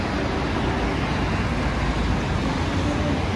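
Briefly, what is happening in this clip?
Steady city road traffic, with motor vehicles running past.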